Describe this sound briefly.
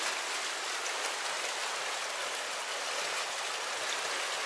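Canal water rushing steadily through a sluice gate, an even roar of falling water.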